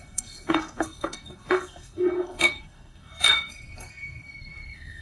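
Metal clinks and knocks on an aluminium saucepan, a handful about a second apart, the loudest about three seconds in. That last strike leaves a ringing note that hangs on and sags slightly in pitch for about two seconds.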